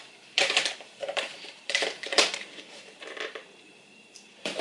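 Things being handled and unpacked: several short, irregular bursts of clatter and rustling, the loudest about two and a half seconds in.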